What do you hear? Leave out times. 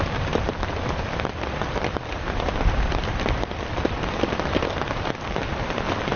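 Steady heavy rain falling on a camping tarp overhead.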